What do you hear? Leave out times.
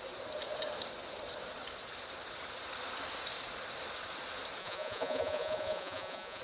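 Steady, high-pitched insect chorus droning without a break, with a few faint, brief sounds now and then beneath it.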